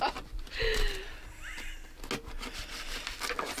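A short laugh, then a serrated knife sawing through the crusty, overdone base of a banana damper on a plate, with a single sharp knock about two seconds in.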